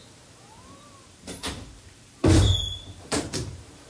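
A few knocks: soft ones about one and a half seconds in, then a loud thump a little past halfway with a brief ringing after it, then two lighter knocks.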